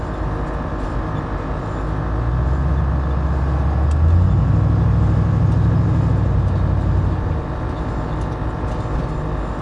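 Cabin sound of a 1989 Chevy Suburban on the move: the engine pulls harder about two seconds in, rising in pitch and loudness, holds, then eases off a few seconds later. Under it runs a steady hum that the passenger takes for the air-suspension compressor.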